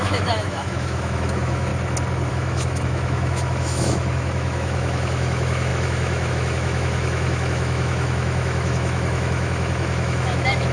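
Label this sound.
boat motor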